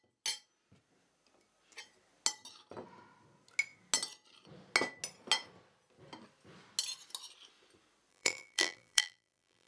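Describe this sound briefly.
Cut fennel being packed into a glass jar: irregular clinks and knocks on the glass and ceramic dishes, some ringing briefly, with a couple of short pauses.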